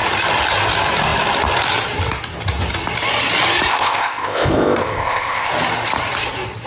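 Remote-control toy car's small electric motor whirring as its wheels roll over a tiled floor, with scattered clicks and a louder surge about four and a half seconds in.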